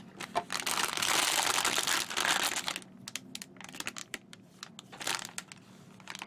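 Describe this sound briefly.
Plastic packaging of a small model kit crinkling and rustling as it is handled and opened, in two longer loud stretches with scattered clicks and taps between them.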